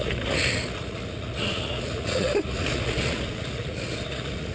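Boat engine running steadily as a low rumble, with water sloshing and splashing as the porbeagle shark moves in the wire cradle at the hull. A short voice-like sound about two and a half seconds in.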